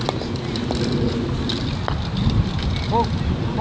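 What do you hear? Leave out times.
Croquet mallet striking a ball: three sharp clacks.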